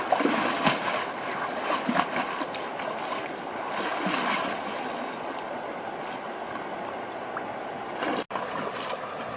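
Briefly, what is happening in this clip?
Steady rush of river water.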